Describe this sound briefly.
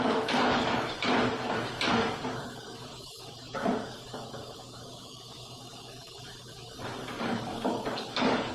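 Sewer inspection camera's push cable being fed down a drain line in three bursts of rapid knocking and rattling.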